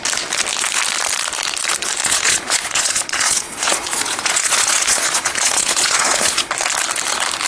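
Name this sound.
card pack wrapper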